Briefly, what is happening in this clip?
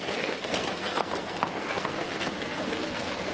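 Double-shaft shredder running under load, its two toothed shafts tearing up woven bags: a steady, dense mechanical grinding with constant clatter over a low motor hum.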